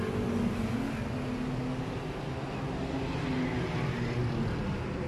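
Street traffic noise with a motor vehicle engine humming steadily nearby; the hum fades about four and a half seconds in.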